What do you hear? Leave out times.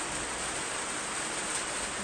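Fairly heavy rain falling steadily, an even hiss with no break.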